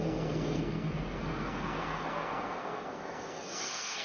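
A dance track ending on a low, sustained rumble that fades out, while audience applause and cheering rise in its place, with a sharp burst of cheering near the end.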